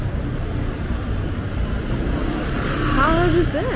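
Night street ambience: a steady low rumble of traffic under a general city hubbub. A person's voice is heard briefly near the end.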